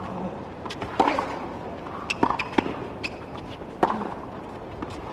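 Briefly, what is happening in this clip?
Tennis ball struck back and forth by rackets in a long rally on a hard court.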